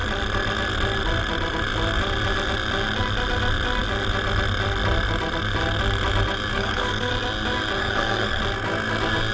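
Racing go-kart engines running at high revs, heard from a camera mounted on the kart, steady throughout with the engine of a second kart running alongside.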